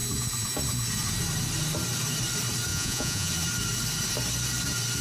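HEMSAW VT120HA-60 vertical bandsaw cutting a round metal tube at a miter: a steady hiss over a low machine hum, with a faint tick about every second and a bit.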